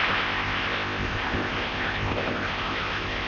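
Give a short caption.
Steady city street noise: a constant low hum under a wash of traffic rumble.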